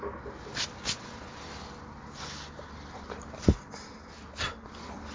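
Light clicks and knocks of small objects being handled, with a single dull thump about three and a half seconds in.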